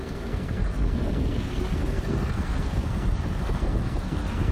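MTrZ-6223 articulated trolleybus driving along a road, heard from inside: a loud, steady rumble of the running vehicle and road noise, with wind buffeting the microphone. It grows louder about a second in.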